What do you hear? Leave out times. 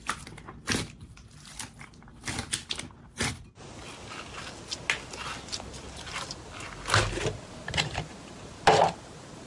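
Slime being pressed and squished by hand in a glass bowl, making wet clicks and pops.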